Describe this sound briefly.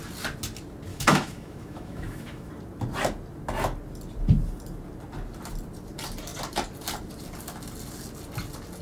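Trading card boxes being handled on a table: a dozen or so scattered light taps, clicks and rustles of cardboard and packaging as the boxes are picked up, moved and set down.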